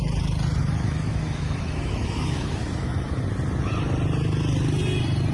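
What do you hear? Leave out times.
Road traffic of motorbikes and cars passing close by.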